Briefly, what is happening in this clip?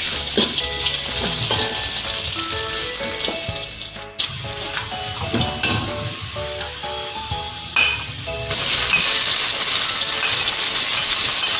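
Sliced onion, tomato and red chilli sizzling in hot oil in a wok, stirred with a metal spatula that knocks and scrapes against the pan a few times.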